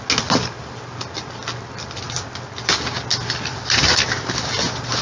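Cardboard shipping box being opened: a blade slitting the packing tape along the seam, then the flaps pulled apart. A few sharp clicks and snaps, the loudest about half a second in, and a burst of cardboard rustling around four seconds in.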